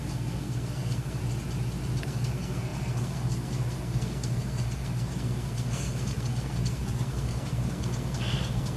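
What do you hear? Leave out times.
Steady low hum of a running aquarium pump.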